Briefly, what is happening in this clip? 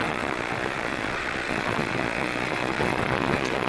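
A long electric multiple-unit express train running past.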